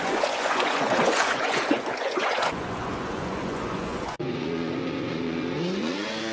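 Rough rustling and handling noise for about the first four seconds. Then, after an abrupt change, a jetboat engine runs steadily, climbs in pitch as it is revved about six seconds in, and holds at the higher speed.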